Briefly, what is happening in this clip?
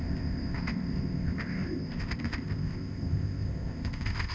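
TTC streetcar running along its rails, heard from inside.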